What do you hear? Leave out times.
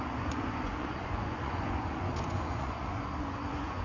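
Steady low outdoor rumble and hiss from a night-time field recording.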